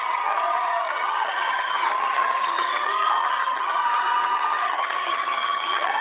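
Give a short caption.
Audience cheering and applauding, with many long, high-pitched screams and whoops rising and falling over one another.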